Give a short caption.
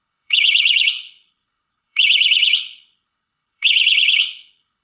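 Cheap push-button bicycle alarm in its first, warning mode, set off by a light nudge.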